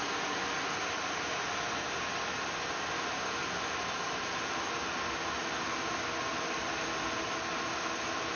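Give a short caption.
1943 Monarch 10EE lathe running under its motor-generator drive: a steady mechanical whine made of several held tones.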